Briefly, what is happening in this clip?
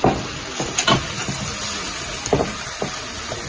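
Green bell peppers and mushrooms sizzling steadily in a hot cast-iron skillet, with a metal spatula knocking against the skillet and a steel bowl a few times as they are scooped out.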